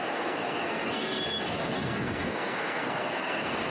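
Steady, dense noise of a busy airport terminal entrance, with a few faint, thin high squeals partway through.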